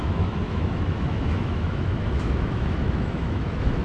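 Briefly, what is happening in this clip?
Electric train pulling away.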